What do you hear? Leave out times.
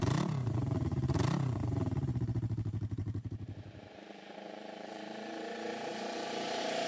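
Yamaha TX500 DOHC parallel-twin engine revved in three quick throttle blips over its idle.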